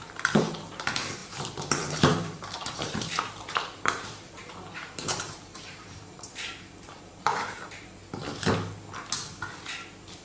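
A spatula stirring corn salad in a stainless steel mixing bowl: irregular knocks and scrapes against the bowl's sides, sparser near the end.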